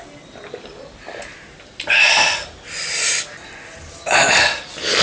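A man breathing noisily: four loud, hissing breaths in two pairs, starting about one and a half seconds in.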